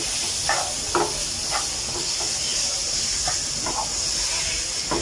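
Diced carrots and green chillies sizzling in oil in a non-stick frying pan: a steady hiss, with a spatula scraping and tapping across the pan in short, irregular strokes as the vegetables are stirred.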